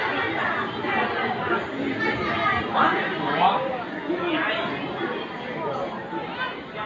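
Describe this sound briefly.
Indistinct chatter of voices talking over one another.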